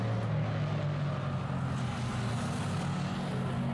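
Hobby stock race cars lapping the oval, their engines a loud, steady drone, with the noise swelling for a moment about two seconds in.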